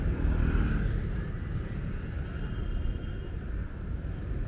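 Street ambience of city traffic: a steady rumble of vehicles, a little louder in the first second.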